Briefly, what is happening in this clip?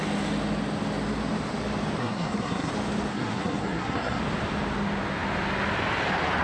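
Street traffic with an Alexander Dennis Dart SLF single-deck diesel bus running as it drives past.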